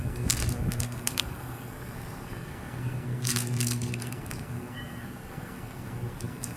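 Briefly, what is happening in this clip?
A steady hum from an induction cooker under a steel pan of broth, with scattered clicks and stirring noises from wooden chopsticks in the pan.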